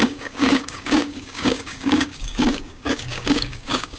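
A loud, rhythmic rasping, scraping sound, about two strokes a second, repeating evenly.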